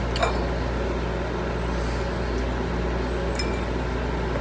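Steady low hum of room tone, with a faint click about half a second in and another near the end.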